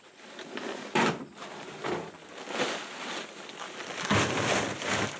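Plastic bag of drainage rock being handled: the bag rustles and the stones inside crunch and shift, with two heavier crunching thuds, about half a second in and again near the end.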